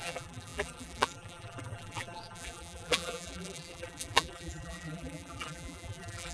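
A metal spoon and chopsticks knocking against a ceramic plate while tossing a wet shrimp salad: about six sharp clinks, the loudest just after the start and two in quick succession a little past the middle.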